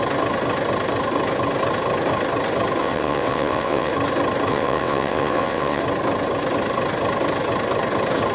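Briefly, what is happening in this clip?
Diesel engine of a narrow-gauge locomotive idling steadily.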